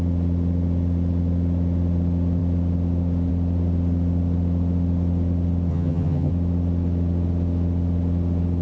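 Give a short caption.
Mooney M20J's four-cylinder Lycoming IO-360 engine and propeller droning steadily in cruise flight, heard inside the cabin: an even, low hum that holds the same pitch throughout.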